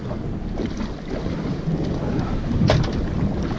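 Wind on the microphone and water lapping at the side of a small fishing boat, with one sharp click about two and a half seconds in.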